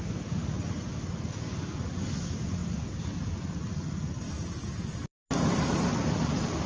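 Steady outdoor background rumble and hiss, strongest in the low end, with no distinct events. It cuts out completely for an instant about five seconds in and comes back slightly louder.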